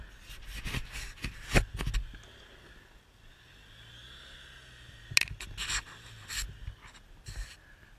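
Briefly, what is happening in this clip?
Footsteps crunching and scraping on a rocky dirt trail, coming in several bursts of uneven steps with quieter gaps between.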